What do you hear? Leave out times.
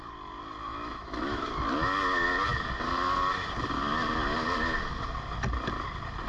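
Dirt bike engine revving up and down over and over as it is ridden hard in an off-road race.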